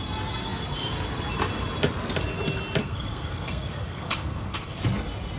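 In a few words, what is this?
utensils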